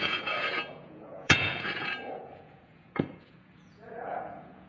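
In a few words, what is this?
paving block mould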